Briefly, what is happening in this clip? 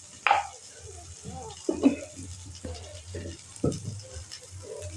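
Oil sizzling steadily in a wok under Maggi noodles, vegetables and spices. A few sharp light clicks and knocks sound now and then.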